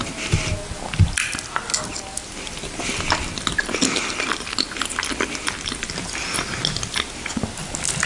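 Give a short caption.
Close-miked chewing and wet mouth sounds of eating soft lasagna, with many short sharp clicks and now and then the scrape and clink of a metal fork cutting through the lasagna on the plate.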